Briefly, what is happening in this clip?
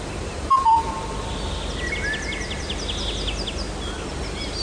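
Woodland birds singing, with chirps and rapid trills throughout.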